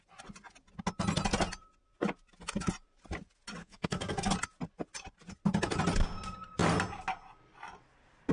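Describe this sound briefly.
A few scattered knocks and clatters of parts and tools handled on a workbench.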